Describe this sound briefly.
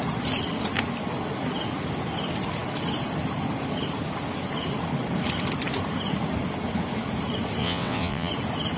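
Knife cutting ginger and tomatoes on a banana leaf, with a few sharp clicks as the blade goes through, over steady outdoor background noise.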